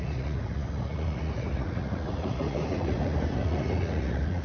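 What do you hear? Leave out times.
Double-stack container well cars of a CSX intermodal freight train rolling past: a steady, loud rumble of steel wheels on the rails with a rhythmic clickety-clack.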